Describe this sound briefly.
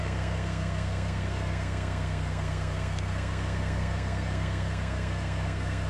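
Stick-welding machine running with a steady low hum and a faint regular throb, no arc struck.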